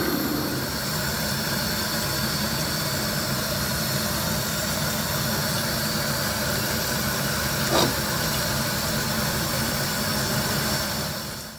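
Steady hiss and low hum of a pot of fish curry simmering on the stove, with a single short click about seven and a half seconds in. The sound fades out near the end.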